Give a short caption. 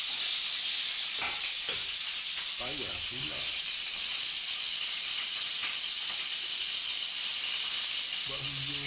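Whole fish frying in hot oil in a wok: a loud, steady sizzle that swells as the fish goes into the pan and eases slightly as it goes on.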